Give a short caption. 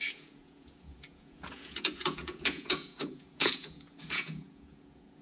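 Plastic and rubber parts of a skid steer's joystick being handled and fitted by hand.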